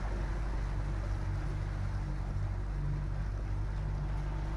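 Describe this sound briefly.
Yamaha outboard motor running steadily at trolling speed, a low even hum, with water rushing past the hull and wind.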